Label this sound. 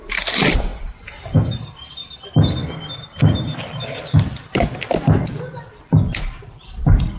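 mud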